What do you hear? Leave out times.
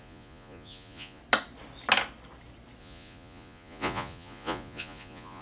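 Chopsticks clinking and tapping against a metal tray of tteokbokki.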